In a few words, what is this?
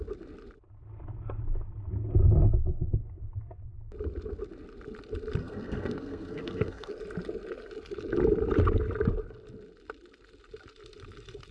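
water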